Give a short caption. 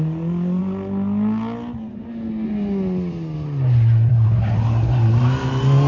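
Rally car engine revving hard, its pitch climbing through the gears and dropping sharply on lifts and braking, over and over as the car is driven flat out past the roadside in several takes.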